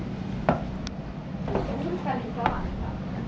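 Footsteps on stone steps, a sharp step about once a second, the loudest near the start, over a steady low hum. Faint distant voices come in around the middle.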